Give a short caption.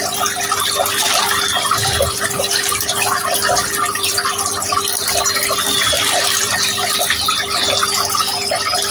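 Water trickling and dripping steadily in a small decorative rock fountain, over a steady low hum.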